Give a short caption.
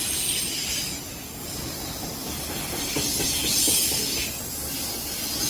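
Freight autorack cars rolling past close by, with a steady rumble of steel wheels on the rail and high-pitched wheel squeal that comes and goes.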